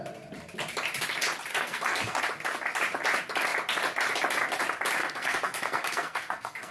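A sharp knock at the very start, then an audience clapping, dense and irregular, from about half a second in, dying away near the end.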